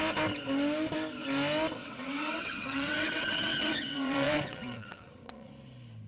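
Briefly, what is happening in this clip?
BMW E30 drifting in tight donuts. Its engine revs up and down over and over while the rear tyres squeal and skid.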